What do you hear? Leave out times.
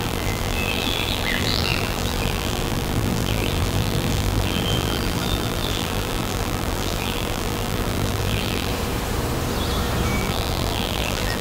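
Several songbirds chirping and singing almost without pause, over a low steady rumble and a faint steady hum.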